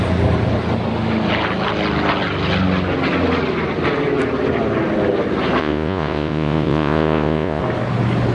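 Republic P-47 Thunderbolt's Pratt & Whitney R-2800 radial engine running at high power as the fighter passes low and pulls up into a vertical climb. Its note slides down in pitch around the middle as it goes by.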